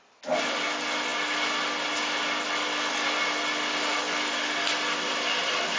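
Optimum S275G metal-cutting bandsaw switched on just under half a second in, after a couple of light clicks; its motor and blade then run steadily with a constant hum and whine.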